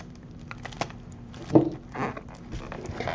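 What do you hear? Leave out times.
Plastic wrapping on a box of trading cards being torn open and crinkled. A few light clicks of handling come first.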